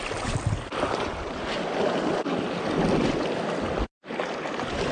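Wind on the microphone over lapping sea water, a steady rushing noise; the sound cuts out for a moment about four seconds in.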